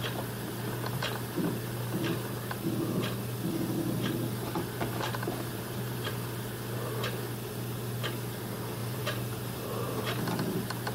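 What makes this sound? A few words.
computer mouse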